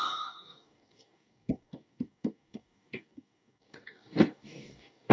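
A breathy sigh, then a run of soft ticks, about three or four a second, and two louder taps near the end.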